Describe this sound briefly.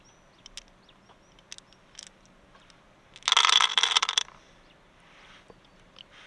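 Pearls clicking against each other and against the freshwater mussel's shell as they are picked out and piled up by hand: many small sharp clicks at an uneven pace.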